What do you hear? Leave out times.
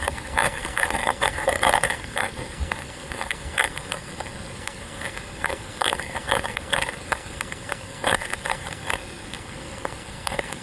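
Irregular clicks, scrapes and crackles from an underwater camera moving through shallow lake water near the bottom. They come in clusters with quieter gaps between.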